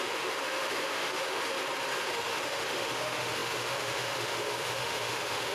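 Countertop blender running steadily at one speed, puréeing a full jar of tomato, V8 juice and onion into gazpacho, a constant motor hum under a loud whir. It is switched off at the very end and the motor winds down.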